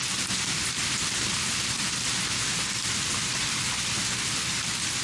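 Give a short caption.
Steady rain falling, with scattered sharper drop hits standing out from the hiss.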